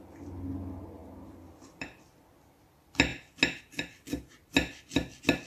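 Kitchen knife clicking against a plate while cutting up a fresh Carolina Reaper pepper: a run of sharp clicks, about three a second, starting about halfway in.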